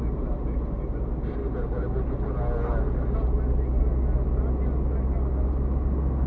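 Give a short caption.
Steady low rumble of a car's road and engine noise, heard from inside the moving car's cabin.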